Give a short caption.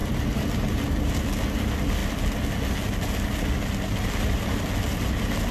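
Semi-truck's diesel engine running steadily at road speed, heard inside the cab, under a constant hiss of heavy rain and tyre spray on the wet highway.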